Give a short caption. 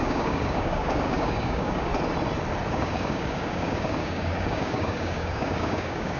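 Canadian National freight train's tank cars and covered hoppers rolling past at close range, steel wheels running over the rails in a steady rumble.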